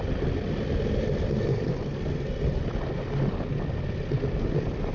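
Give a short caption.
KTM 890 Adventure R's parallel-twin engine running while the bike is ridden, with wind and road noise. The engine note holds steady.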